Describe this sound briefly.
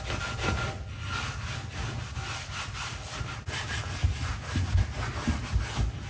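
A cloth shop rag damp with acetone rubbed back and forth over a bare aluminium LS oil pan, a faint scratchy wiping in many short strokes as the pan is cleaned before painting.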